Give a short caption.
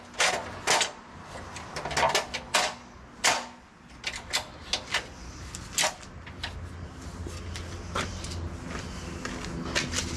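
Wooden boards knocking and clattering as they are set onto plastic-and-metal sawhorses and a pine panel is laid over them: a series of separate sharp knocks.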